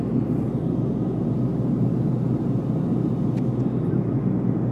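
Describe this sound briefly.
Steady drone of engines and airflow heard inside the cabin of a turboprop airliner in cruise, with a constant low hum beneath.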